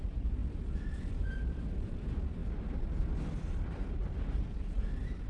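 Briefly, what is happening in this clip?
Freight train cars rolling slowly over a railroad bridge: a steady low rumble.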